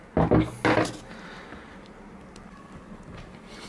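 Two short metallic knocks about half a second apart, a small metal pot clinking as the pouring of melted candle wax into a tin-can cardboard-and-wax stove finishes. After them there is only faint room noise.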